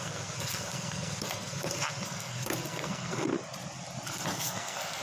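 Several sharp clacks and knocks of beach cobbles and shells being handled and stepped on, spread through the middle seconds, over a steady hiss.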